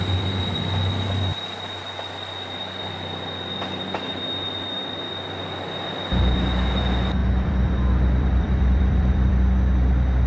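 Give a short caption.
TRA DR3100 diesel multiple unit pulling out, its diesel engines humming steadily under the cars.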